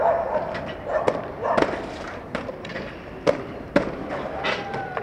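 Skateboard clacking and slapping on hard ground: a string of sharp cracks, irregularly spaced, several in the space of a few seconds.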